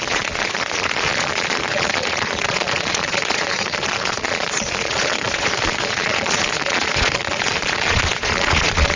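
Steady rain falling, a dense stream of fine drops striking a surface. A few low thumps come about three-quarters of the way through, and shortly before the end the sound switches abruptly to a smoother rushing noise.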